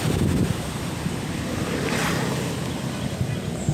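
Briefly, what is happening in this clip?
Wind buffeting a phone microphone over a steady low rumble.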